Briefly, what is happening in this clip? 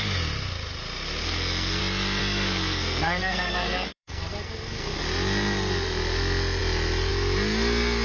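KTM 390 Adventure's single-cylinder engine revving up and down again and again under load as the bike struggles up a steep, slippery dirt climb, the rear tyre slipping for grip.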